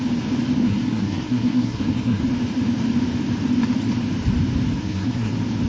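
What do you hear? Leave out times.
Steady low rumble with a constant low hum running through it, picked up by an outdoor nest-camera microphone.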